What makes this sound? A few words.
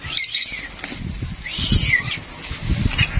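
lovebird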